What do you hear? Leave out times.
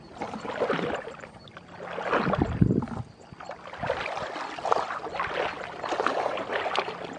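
Legs wading through knee-deep muddy water, sloshing and splashing in uneven surges with each step, with reed stems brushing against the body.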